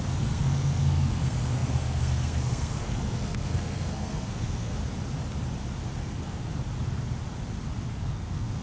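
Steady rushing outdoor background noise, with a low hum that fades out about two and a half seconds in.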